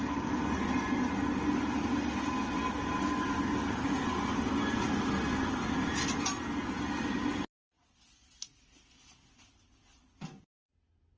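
Down-separating (down-ripping) machine running with a loud, steady mechanical drone and whine as it tears open a down jacket to separate the down from the fabric; the noise cuts off abruptly about two-thirds of the way through. After that there are only faint handling noises and one short knock.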